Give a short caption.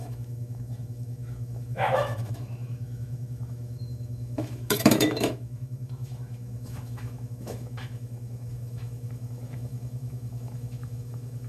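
A dog barking a few times.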